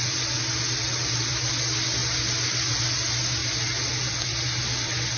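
Sliced peppers sizzling as they fry in a pan, a steady, even sizzle with a low hum underneath.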